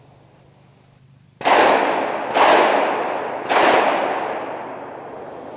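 Three gunshots from hunters' guns, about a second apart, starting roughly one and a half seconds in. Each has a long echoing tail that fades slowly.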